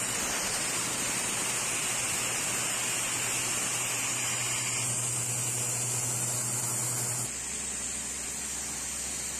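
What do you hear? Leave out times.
Loud, steady machinery noise from rock drilling: a portable diesel air compressor running alongside a compressed-air drill rig boring a hole for a self-drilling rock anchor, with a constant hum and a hiss of air.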